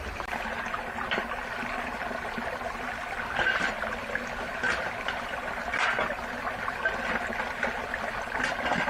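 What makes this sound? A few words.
knocks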